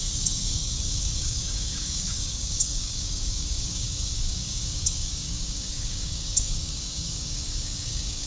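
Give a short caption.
Insect chorus: a steady, high-pitched shrill hiss running without a break, over a low rumble.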